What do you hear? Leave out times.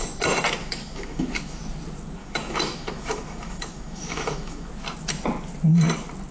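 Steel gears and shafts of a Toyota W52 five-speed manual transmission clinking and knocking as they are handled and slid together on a stone bench top, in scattered sharp metallic clicks.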